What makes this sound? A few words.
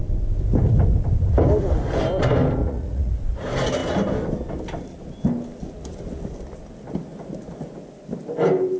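cattle chute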